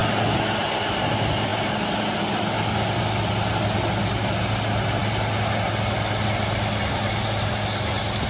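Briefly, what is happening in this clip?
Old farm tractor engines running steadily under load while powering corn pickers through standing corn, a continuous engine hum over the noise of the picking machinery.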